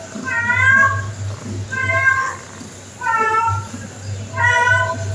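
Newborn kittens mewing: about five short, high-pitched cries, roughly one every second and a half, the last one fainter.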